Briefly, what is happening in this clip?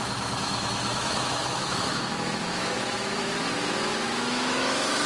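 Supercharged 12V71 Detroit Diesel two-stroke V-12 engine revving.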